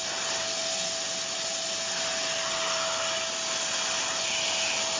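Carpet shampooer's suction motor running steadily with a constant whine, sucking water up from wet carpet through its handheld upholstery tool.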